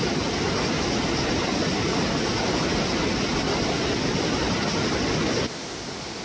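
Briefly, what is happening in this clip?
Mountain stream rushing over rocks, a steady noise of running water.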